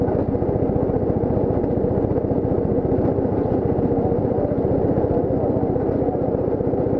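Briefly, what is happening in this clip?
Rail speeder's small engine running steadily as the motorcar travels along the track at cruising speed.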